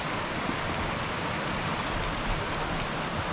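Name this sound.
ambient noise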